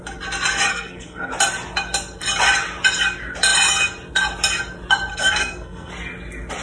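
A utensil scraping and clinking against the inside of a frying pan in quick irregular strokes, spooning chicken pot pie filling out into a baking dish; the strokes trail off near the end.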